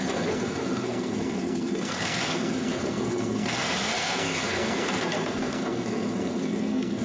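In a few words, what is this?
car engine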